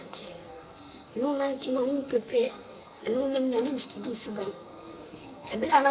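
A child crying in three drawn-out, pitched cries over the steady high chirring of crickets.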